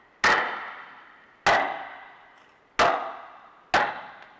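A wooden club striking the back of a froe set into the top of a log, driving it in to split the log: four heavy blows about a second and a quarter apart, each with a metallic ring that fades over about a second.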